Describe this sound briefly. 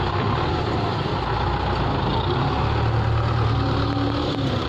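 Belarus 510 tractor's diesel engine running steadily while its front loader digs into a manure heap, lifts the bucket and dumps it into a trolley.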